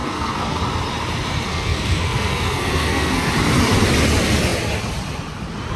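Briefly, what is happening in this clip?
Vehicles passing: a steady rush of noise that swells and fades several times.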